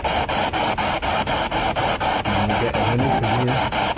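Spirit box, a radio scanning rapidly through stations, running as steady static chopped into even pulses several times a second, with brief garbled fragments of sound a little past halfway.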